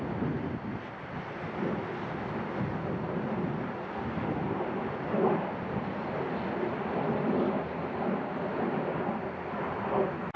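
Fighter jet flying overhead: a steady, loud rush and rumble of jet engine noise that briefly drops out near the end.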